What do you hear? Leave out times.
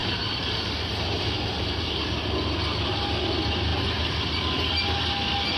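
Passenger coaches of an express train rolling past at close range.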